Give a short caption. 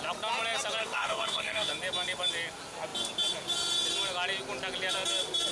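A man talking over street traffic.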